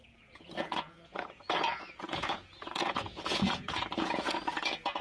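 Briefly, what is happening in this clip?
Plastic PVC pipe fittings clattering and clinking against each other and a metal basin as a hand rummages through them.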